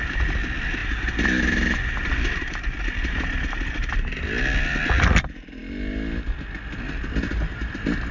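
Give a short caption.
Dirt bike engine running and revving up and down as it is ridden.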